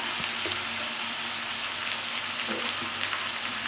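Freshly added chopped onions sizzling steadily in hot oil in a frying pan, with a few faint crackles.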